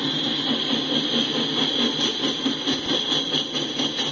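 Coal train's hopper cars rolling past: a steady rumble and rattle of wheels on the rails, with faint clicks from about two seconds in.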